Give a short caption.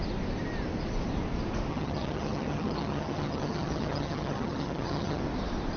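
Steady rushing background noise with many faint, quick high chirps scattered through it.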